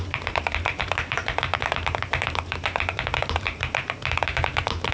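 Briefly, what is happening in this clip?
Typing on a NuPhy Halo96 V2 mechanical keyboard fitted with light NuPhy Mint linear switches: a fast, continuous stream of keystroke clacks with a rolling 'dororok' character.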